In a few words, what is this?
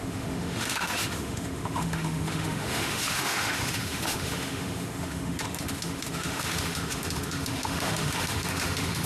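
jet ski lift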